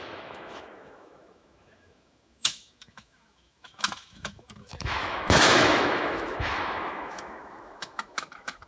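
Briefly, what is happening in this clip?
A rifle fired in single aimed shots, about sixteen in all.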